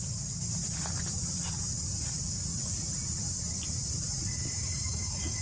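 Steady, high-pitched insect chorus droning without a break, over a low steady rumble, with a few faint clicks about a second in.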